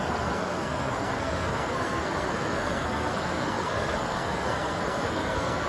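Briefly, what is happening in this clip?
Steady rushing of a small waterfall and the shallow rocky stream below it.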